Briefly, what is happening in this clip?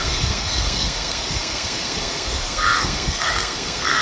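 Crow cawing: a few scattered caws.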